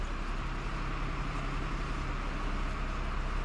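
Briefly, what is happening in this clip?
Truck engine running steadily to power a truck-mounted hydraulic crane as it lifts a man in a harness.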